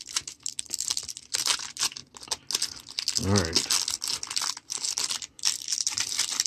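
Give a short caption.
Clear plastic wrapper on a pack of baseball cards crinkling and tearing as hands unwrap it, a busy crackling rustle with many small clicks.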